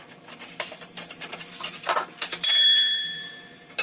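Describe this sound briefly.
Scattered clicks, taps and light knocks of LED tubes being handled and seated in a ceiling fluorescent fixture's sockets.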